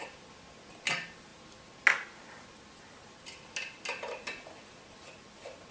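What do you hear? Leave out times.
Phillips screwdriver working the small screws out of a fan's motor mount: faint, sharp metallic clicks of tip and screw.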